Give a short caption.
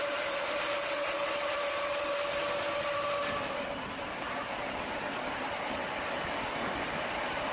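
Large band sawmill running steadily, a constant machine hum with a steady whine.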